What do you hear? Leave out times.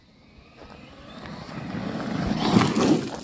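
RC monster truck (Traxxas Slash-based 'Slashpede') running on asphalt and gravel: its motor whines up and down in pitch with the throttle, in three passes.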